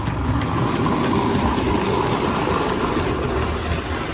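Hornby OO gauge Toby the Tram Engine model locomotive pulling two coaches along the track: its electric motor running and its wheels rolling on the rails in a steady mechanical rumble, a little quieter near the end as it moves away.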